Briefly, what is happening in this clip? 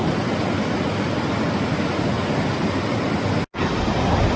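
Steady rush of a mountain river tumbling over rocks in white-water rapids.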